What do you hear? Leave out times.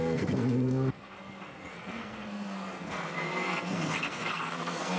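Škoda Fabia Rally2 rally car's turbocharged four-cylinder engine driven flat out on a forest stage, revs climbing and dropping sharply through quick gear changes in several short passes. Loose gravel and grit hiss and spray from the tyres as the car slides through the bends.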